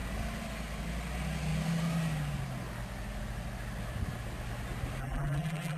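John Deere 8530 tractor's six-cylinder diesel engine running under load while pulling a five-shank subsoiler through the ground. Its pitch rises and falls a little twice.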